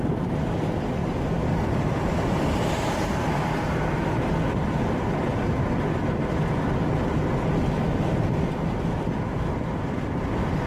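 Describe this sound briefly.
Steady road and tyre noise of a car cruising at motorway speed, heard from inside the cabin.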